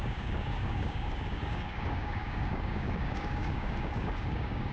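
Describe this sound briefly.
Steady wind rush on the microphone of a road bike riding at about 44 km/h, mixed with tyre and road noise, with a steady high hum running under it.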